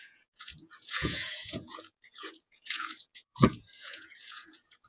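Chewing and mouth sounds of someone eating chicken leg with rice by hand: soft, irregular chewing noises, with a longer hissing stretch about a second in and a sharper click a little past halfway.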